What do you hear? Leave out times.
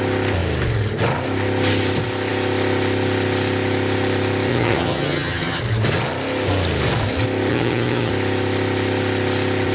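Race car engines at speed.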